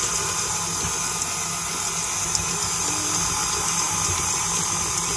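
KitchenAid tilt-head stand mixer running steadily at low speed, its flat beater turning a stiff cookie dough to mix in chocolate chips.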